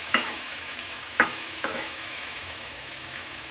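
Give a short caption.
Fish vorta sizzling as it fries in a black wok on a high gas flame, with a wooden spatula scraping and knocking against the pan as it is stirred.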